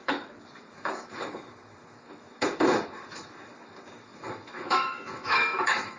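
Irregular metallic clinks and knocks of tools and fittings being handled at the top of a water heater, with a few short ringing clanks from about five seconds in, the loudest near the end.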